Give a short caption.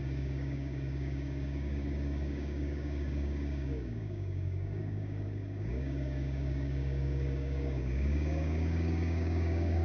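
Manitou forklift engine running, its revs dropping and climbing back several times as it drives up and manoeuvres. It grows louder as it comes alongside.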